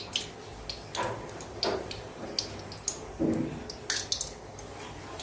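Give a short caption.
Hot oil in a wok crackling and sizzling in short, irregular pops as a fried malpua is lifted out on a wire skimmer and left to drain over it, with a few sharp metal clicks from the skimmer and spatula.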